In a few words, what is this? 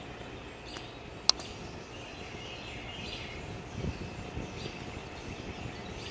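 outdoor ambience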